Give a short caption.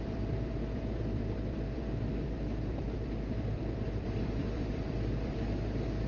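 Steady drone of running shipboard machinery: a constant low rumble with a single steady hum above it, unchanging throughout.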